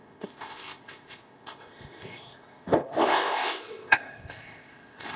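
Water running from a tap into a glass for about a second, then the glass set down on the bar counter with a short clink, amid small handling noises.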